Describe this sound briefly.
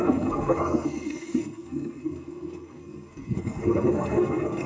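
Scuba breathing through a regulator underwater.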